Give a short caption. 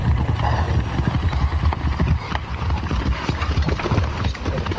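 A group of horses galloping, many hooves drumming fast and unevenly on hard ground.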